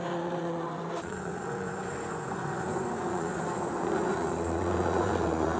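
Immersion blender running in pumpkin soup: a steady motor whine with the churning of the thick purée. It cuts off suddenly near the end.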